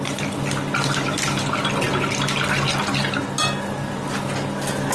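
Dry yeast being tipped from its packet into a glass bowl of milk and water: faint, soft ticking and light dripping, with two sharper clicks, one about three and a half seconds in and one near the end.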